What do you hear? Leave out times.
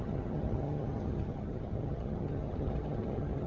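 Hino heavy truck's diesel engine running steadily under way, heard from inside the cab with road noise.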